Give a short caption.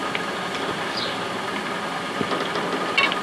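Breadcrumb-coated rolls deep-frying in hot oil, a steady sizzle.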